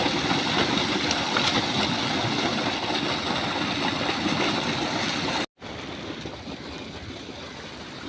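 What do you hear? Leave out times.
Water gushing steadily from a pump's discharge pipe and churning into a fish pond.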